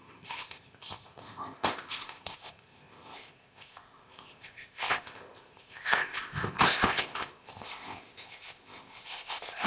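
Clear plastic zipper envelopes crinkling and paper banknotes rustling as they are handled and fanned through, in short scattered bursts, louder about halfway through and near the end.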